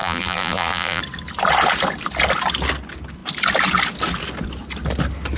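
A hand splashing and sloshing in shallow water pooled in the bottom of a wooden boat, in several short bouts with trickling in between.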